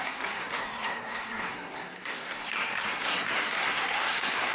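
Audience applauding, a dense patter of many hands clapping that grows louder about halfway through.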